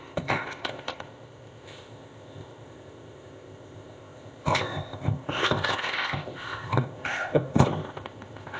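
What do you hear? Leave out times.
Plasma-cut metal gear plates clinking and scraping against each other as they are handled and fitted together to test whether they mesh. The clinks come in irregular clusters.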